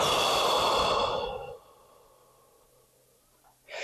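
A woman's long audible exhale, a sigh that starts loud and fades out over about a second and a half. Near the end comes a short, softer breath.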